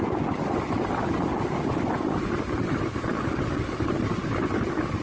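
Motorcycle running along a rough dirt road, its engine noise mixed with choppy wind rushing over the microphone.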